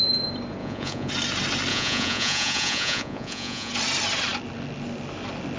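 Milwaukee M12 cordless power tool running in two spells, about two seconds from a second in, then a short burst near four seconds, driving in the screws that hold the intake piece and its spacers down on a Cummins diesel engine.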